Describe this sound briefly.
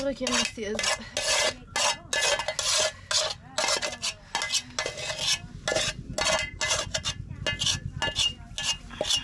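Metal spoon stirring and scraping in a metal pot.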